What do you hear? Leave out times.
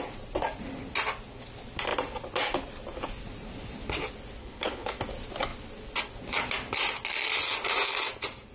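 Plastic Lego bricks clicking and snapping together as pieces are picked from the loose parts and pressed onto the model: irregular sharp clicks and light clatters.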